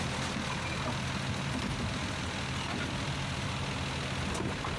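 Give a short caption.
Diesel garbage truck with a McNeilus side-loading automated arm running steadily while the arm's hydraulics lift and dump curbside carts.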